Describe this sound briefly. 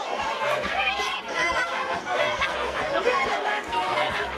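A large crowd of people talking and shouting excitedly all at once, many voices overlapping without a break.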